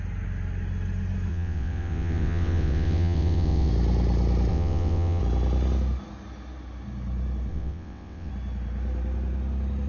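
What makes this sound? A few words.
bus engine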